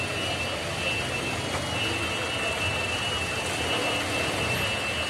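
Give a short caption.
Several farm tractors' diesel engines running together in a slow-moving convoy.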